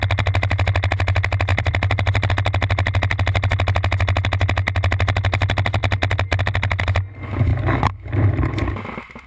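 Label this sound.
paintball marker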